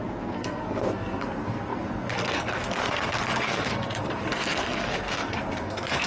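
Crunching and crackling of crisp, freshly fried Korean vegetable pancake (buchimgae) being chewed, a dense crunching that starts about two seconds in, with a few light clicks before it.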